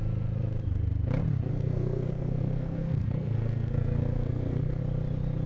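Motorcycle engine running steadily at low speed in slow traffic, with a brief dip and recovery in engine pitch about one and a half seconds in and another about three seconds in.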